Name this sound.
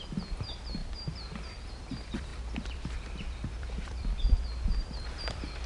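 footsteps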